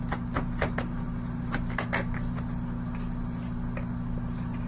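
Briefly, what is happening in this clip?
A deck of tarot cards being shuffled by hand.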